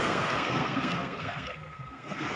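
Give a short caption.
Small waves washing up onto a sandy beach.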